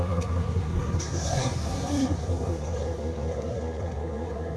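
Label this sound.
locomotive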